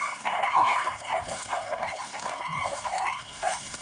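A pack of beagles baying while running a rabbit: several dogs' short, rising-and-falling bays overlap without a break.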